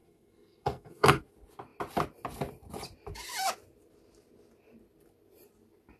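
Handling noise: a run of irregular clicks, knocks and rubbing lasting about three seconds, with no blender motor running.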